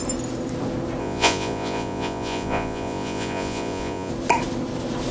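Cotton hoodie rustling softly as it is laid out and smoothed on a heat press platen, over a steady electrical hum, with a small click after a second or so and one sharp click a little before four and a half seconds in.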